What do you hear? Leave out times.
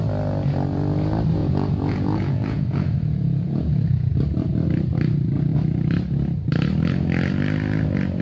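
Dirt bike engine running under throttle through deep mud, with scraping and clattering from the bike.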